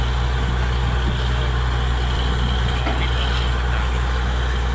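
Diesel engine of a truck-mounted borewell drilling rig running steadily, a deep even drone.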